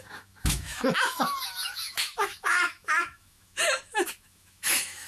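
A woman laughing in short bursts, with a dull thump about a second in and a sharp click about two seconds in.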